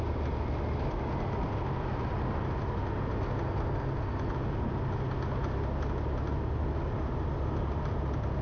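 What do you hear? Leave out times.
Steady low rumble of a moving vehicle: engine and road noise, with no break or change in level.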